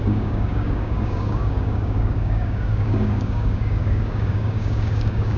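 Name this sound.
engine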